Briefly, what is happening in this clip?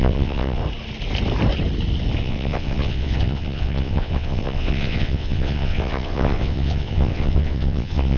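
Wind buffeting the microphone with a steady low rumble as a mountain bike rides fast down a dirt forest trail. Scattered clicks and knocks come from the bike jolting over the rough ground.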